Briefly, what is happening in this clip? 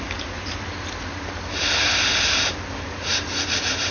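A person eating a bite of stir-fried vegetables and fried tofu from chopsticks: faint clicks and chewing.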